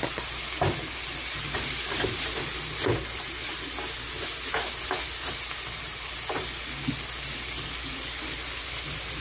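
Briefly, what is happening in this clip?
Sliced sweet peppers, onion and minced garlic sizzling steadily in a nonstick frying pan, stirred with a wooden spoon that knocks and scrapes against the pan now and then.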